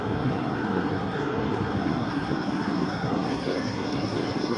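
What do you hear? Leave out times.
Daegu Metro Line 2 subway train running through a tunnel, heard from inside the train: a steady rumble of wheels on rail.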